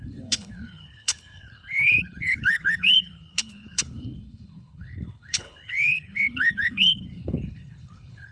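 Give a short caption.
White-rumped shama calling: bursts of short rising whistled notes mixed with sharp dry ticks.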